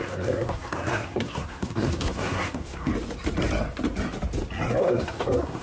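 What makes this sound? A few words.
dog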